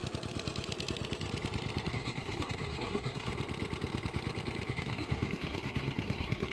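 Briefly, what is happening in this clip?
Power tiller's single-cylinder diesel engine running steadily under load, with a rapid, even beat, as the two-wheel tractor tills waterlogged paddy mud.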